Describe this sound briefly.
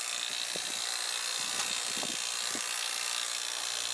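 Refrigeration vacuum pump running steadily, pulling a vacuum on a new air conditioner's refrigerant lines and indoor coil before the refrigerant is released into them.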